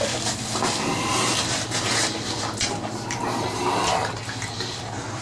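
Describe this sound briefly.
Close-miked chewing: wet mouth sounds and small irregular smacks and clicks.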